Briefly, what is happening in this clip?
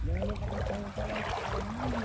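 Shallow seawater splashing and sloshing, with a low wind rumble on the microphone.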